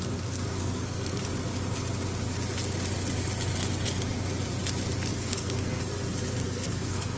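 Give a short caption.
Potato-and-vegetable paratha sizzling steadily in a nonstick frying pan, over a steady low hum.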